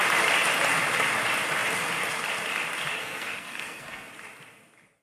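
Audience applauding, the applause fading out gradually over the last few seconds.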